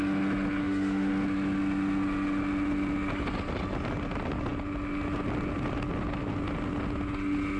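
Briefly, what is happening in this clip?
Speedboat engine running hard at a steady pitch, with wind and water rushing past.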